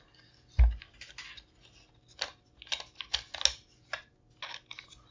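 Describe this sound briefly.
Clicks and light knocks of hands working the polymer stock of a bullpup shotgun while unscrewing its cheek rest.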